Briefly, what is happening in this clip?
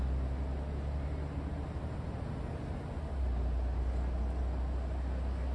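Scania N94UD double-decker bus under way, heard from inside the upper deck: diesel engine and road noise making a steady low drone.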